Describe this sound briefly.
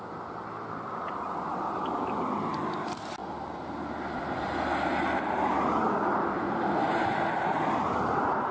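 Road traffic: vehicles passing by on a main road.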